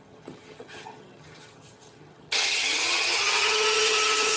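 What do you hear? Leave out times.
Angle grinder with a concrete grinding wheel grinding down a rough concrete and plaster edge, its motor whine dipping and recovering as the wheel bites under load.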